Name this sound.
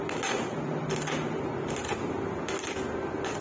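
arc welding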